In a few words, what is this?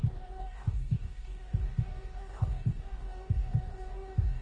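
heartbeat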